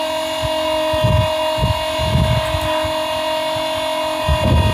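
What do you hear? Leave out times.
Electric tongue jack on a travel trailer running steadily, its motor whining as it drives the jack up to raise the trailer tongue. A few short low rumbles come and go over it.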